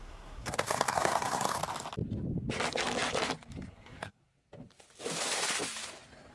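Crunching and crackling as a car tyre rolls over and crushes small objects on asphalt, heard as three separate bursts.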